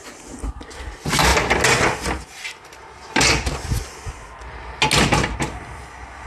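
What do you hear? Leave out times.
Household knocks and clunks in about five short separate bursts: a door being handled, opened and shut.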